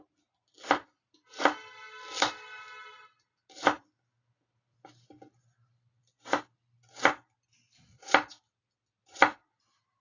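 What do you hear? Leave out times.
Chef's knife cutting a red onion down onto a wooden cutting board.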